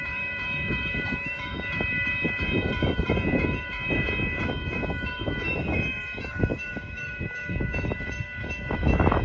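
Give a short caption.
Railroad grade-crossing warning bell ringing steadily as the crossing activates and the gate arm comes down for an approaching train, over irregular low rumbling.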